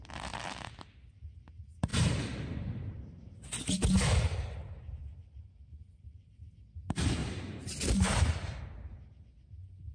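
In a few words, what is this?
fireworks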